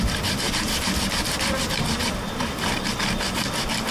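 A boiled, peeled potato rubbed back and forth over a round stainless steel grater: quick, rhythmic rasping strokes, several a second, getting fainter after about two seconds.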